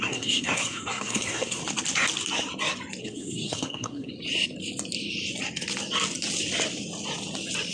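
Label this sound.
dog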